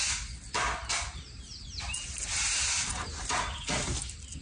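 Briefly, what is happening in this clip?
Baby African elephant snuffling and blowing through its trunk in repeated breathy swells while rummaging in leafy branches, with a few sharp crackles of leaves and twigs.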